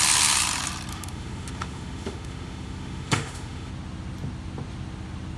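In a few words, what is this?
cordless ratchet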